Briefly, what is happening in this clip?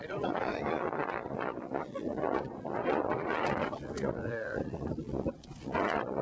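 People talking close to the microphone, with a few brief sharp knocks.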